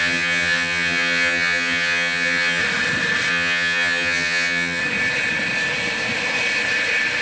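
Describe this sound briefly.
F-4F Phantom II's J79 turbojet engines running at ground idle: a steady high whine over a rushing hiss.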